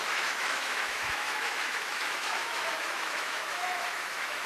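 Church congregation applauding together, a steady, fairly faint clapping.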